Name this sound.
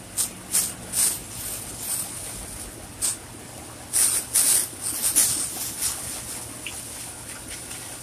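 water hose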